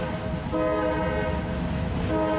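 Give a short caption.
Air horn on the lead locomotive of a Norfolk Southern freight, a GE Dash 8-40CW, sounding a long run of blasts, some long and some short, the pattern blown for a road crossing.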